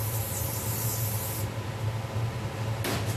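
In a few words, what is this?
cooking spray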